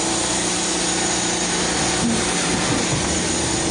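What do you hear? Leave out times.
Hot-water carpet extraction wand being drawn across carpet, the extractor's vacuum running steadily with a hiss of suction through the wand head.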